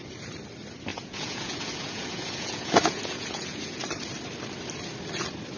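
Sticks being handled and laid into a small fire lay on wet ground, with a few sharp cracks and knocks of wood, the loudest about two and a half seconds in.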